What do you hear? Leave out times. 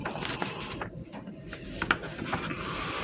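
Paper rustling and small clicks and knocks as a sketchbook page is turned and the book handled.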